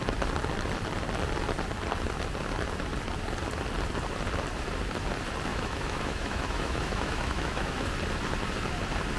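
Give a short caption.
Steady rain falling, an even hiss of drops that keeps up without a break.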